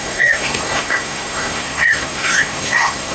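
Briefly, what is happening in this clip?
Young puppies whimpering.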